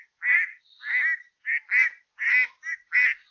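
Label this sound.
duck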